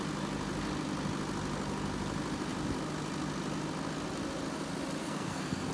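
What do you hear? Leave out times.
JCB 3DX backhoe loader's diesel engine running steadily while the backhoe digs.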